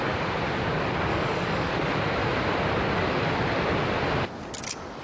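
Ocean surf washing over a rocky shore, heard as a steady rush of noise mixed with wind. It drops off sharply about four seconds in, followed by a couple of faint knocks.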